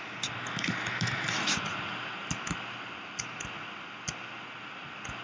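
Irregular sharp clicks of a computer keyboard and mouse being worked, about a dozen scattered singly and in pairs, over a steady faint hiss.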